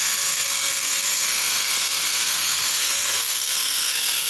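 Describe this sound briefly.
Handheld angle grinder cutting through a metal bicycle frame tube, running continuously with a harsh grinding hiss.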